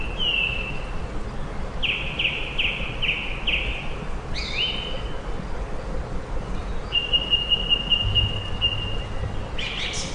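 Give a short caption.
A songbird singing in short phrases of clear, repeated whistled notes, including a rapid trill and some high upslurred notes, with pauses between phrases, over a steady background hiss.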